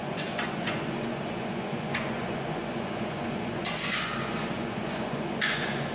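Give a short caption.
A steady hum with scattered clicks and knocks from steel clamps and tubes being handled.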